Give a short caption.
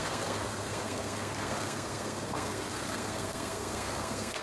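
Tap water running steadily into a stainless-steel sink as a gutted fish is rinsed under it. A few sharp knocks from handling the fish come through.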